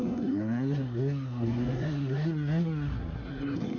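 Yamaha dirt bike engine under throttle, revving up and backing off repeatedly so its pitch climbs and drops several times, with a short dip near the end before it picks up again.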